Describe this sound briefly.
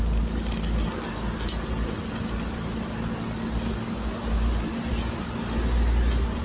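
Engine and road noise heard from inside a vehicle driving along a highway: a steady drone with a constant low hum and a heavy rumble underneath.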